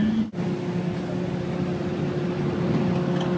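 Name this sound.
engine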